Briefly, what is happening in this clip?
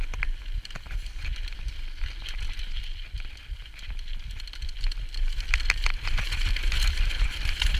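Mountain bike riding downhill on a dirt and gravel trail, heard from a camera on the rider: a steady hiss of tyres on the track, frequent clicks and knocks of the chain and frame rattling over bumps, and a low rumble of wind on the microphone.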